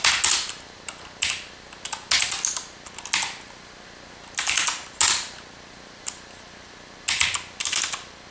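Typing on a mechanical computer keyboard: quick clusters of key clicks in short bursts, with pauses of about a second between them.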